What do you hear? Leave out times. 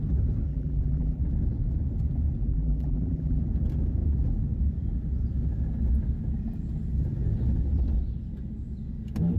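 A vehicle driving through town streets, heard from the moving vehicle: a steady low engine and road rumble.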